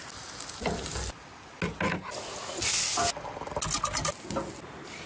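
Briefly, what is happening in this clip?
Camp cooking: cookware and utensils clinking and knocking at irregular intervals while breakfast is started.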